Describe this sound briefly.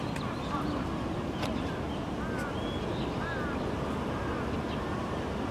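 Open-air garden ambience.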